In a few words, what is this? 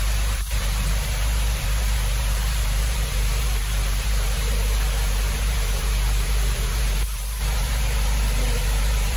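noise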